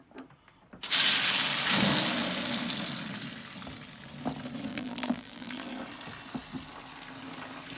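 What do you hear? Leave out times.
Central heating system water let out through the drain valve of a Fernox magnetic system filter, splashing into a plastic tub as the system pressure is released. A few small clicks as the valve is worked open.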